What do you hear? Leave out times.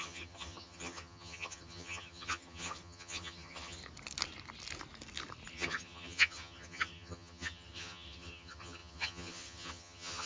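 Piglet chewing banana with irregular wet smacks and clicks of its mouth.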